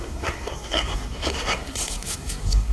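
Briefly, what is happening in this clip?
Small hand-held engraving blade scratching and scraping a line into an aluminium sword handle: scattered short scratches and clicks.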